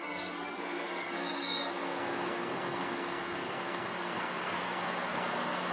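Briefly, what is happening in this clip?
Metrolink bilevel passenger train rolling slowly past on curved track, its steady rumble topped by high-pitched wheel squeal.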